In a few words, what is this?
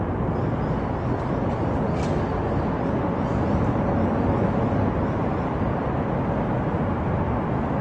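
ambient noise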